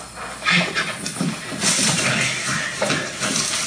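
Corn stalks and leaves rustling in uneven swishing bursts as someone moves through a cornfield, from a film soundtrack played back through home-theater loudspeakers in a room.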